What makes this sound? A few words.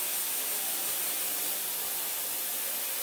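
belt grinder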